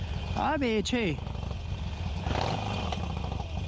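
Harley-Davidson Forty-Eight's air-cooled V-twin idling with a steady, even low rumble while stopped in traffic.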